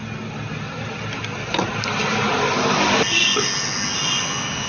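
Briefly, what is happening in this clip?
Hot stapler plastic welder worked against a plastic bumper.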